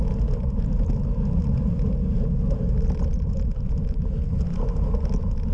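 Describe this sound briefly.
Cyclocross bike ridden off-road: a steady low rumble of wind and tyre noise with scattered small clicks and rattles from the bike.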